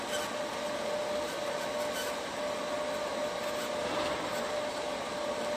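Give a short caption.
Fiber laser marking machine running while it engraves text onto a black nameplate: a steady machine hum with fan-like noise and a constant mid-pitched tone.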